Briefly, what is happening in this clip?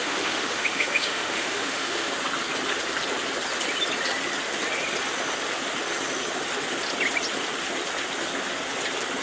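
Steady splash and trickle of water falling in thin streams from a mossy sandstone overhang and running down a small forest brook. Short bird chirps come in now and then.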